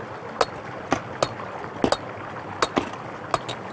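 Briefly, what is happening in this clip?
Pickaxes striking rock and stony ground as men dig out stone.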